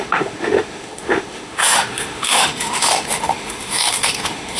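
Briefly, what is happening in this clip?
Saltine crackers spread with peanut butter being bitten and chewed quickly.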